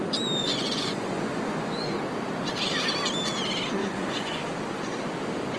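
Gulls calling in two short bursts, about half a second in and again around three seconds in, over a steady hiss of wind and surf.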